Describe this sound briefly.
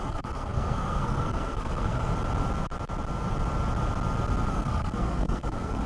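Wind rushing over a motorcycle helmet at road speed, heard from inside the helmet, with a Triumph Trident 660's three-cylinder engine running steadily underneath.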